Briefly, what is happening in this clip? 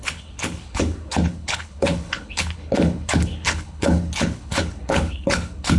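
Wooden pestle pounding cooked ivy gourds in a stone mortar (okhli).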